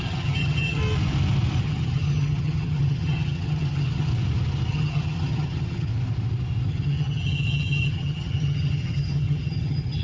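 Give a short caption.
Heavy city road traffic close by: a loud, steady low engine rumble, with vehicle horns tooting briefly several times.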